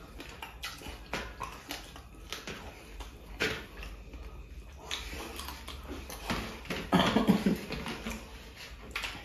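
Eating sounds: chewing and mouth noises with scattered light clicks of fingers picking food off steel platters, a sharper click about three and a half seconds in and a louder stretch around seven seconds in.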